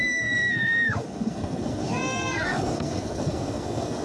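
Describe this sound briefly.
Alpine slide sled rumbling steadily as it runs down the chute.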